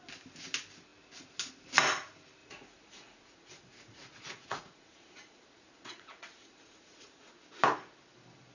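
Kitchen knife cutting the top off a whole pumpkin on a plastic cutting board: irregular knocks and cracks as the blade works through the hard rind. Two louder thumps, about one and a half seconds in and near the end.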